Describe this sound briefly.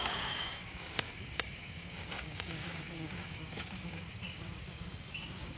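Night insects chirping steadily: a dense high cricket chorus.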